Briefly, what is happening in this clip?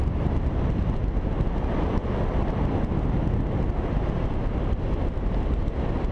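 Steady wind rushing over the microphone of a paraglider in flight.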